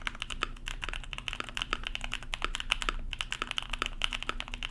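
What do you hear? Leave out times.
Fast, steady typing on a Tofu65 custom mechanical keyboard with lubed JWK Epsilon switches, aluminium plate, acrylic case, O-ring, tape mod and PCB foam: a dense run of keystroke clicks with a few brief pauses.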